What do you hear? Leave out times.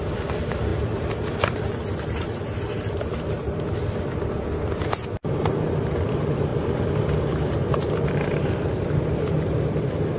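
Engine and road-traffic noise heard from inside a car: a steady low hum with a few brief clicks and knocks.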